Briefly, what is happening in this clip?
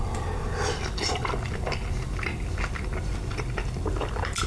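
Wet chewing and lip-smacking of slimy cooked spinach: irregular soft clicks and smacks throughout.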